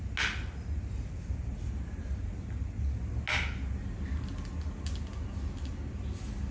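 Two sharp clicks about three seconds apart: a plastic makruk (Thai chess) piece knocking on the board as a red pawn is lifted and set down one square forward. A few fainter ticks follow.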